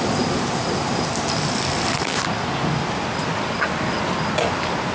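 Steady outdoor ambience with a faint high insect chirring, broken by a brief sharp knock about two seconds in and two fainter ones later.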